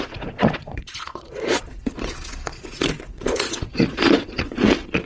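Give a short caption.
Close-miked crunching and chewing of a crispy, honey-glazed fried chicken drumstick.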